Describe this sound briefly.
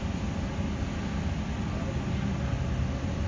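Inside a New Flyer Xcelsior XN40 city bus under way: a steady low rumble of its Cummins L9N natural-gas engine and road noise, with a faint steady tone over it.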